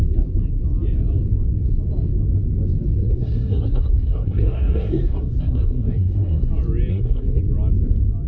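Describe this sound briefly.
Eiffel Tower lift cabin climbing the tower: a steady low rumble.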